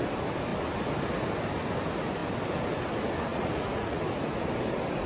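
Fast-flowing floodwater rushing along a street, a loud, steady noise.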